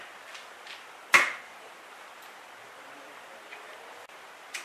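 Steel parts of a Swagman E-Spec hitch bike rack knocking together as the upright post is fitted: one sharp knock about a second in that rings briefly, with a few light clicks around it.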